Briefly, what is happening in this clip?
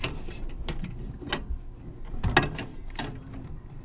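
Scattered light clicks and taps, some sharp, from hands handling the flame sensor and its wires against the sheet-metal burner bracket of a Goodman/Amana gas furnace.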